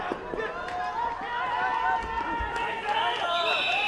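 Several voices shouting at once during a running play, then a referee's whistle blows one long steady note near the end, signalling the play dead after the tackle.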